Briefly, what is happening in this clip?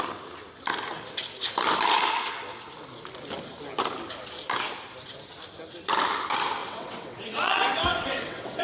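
Frontenis rally: a hard rubber ball cracking off stringed rackets and the fronton's concrete wall, more than a dozen sharp impacts at irregular intervals, each ringing briefly off the walls.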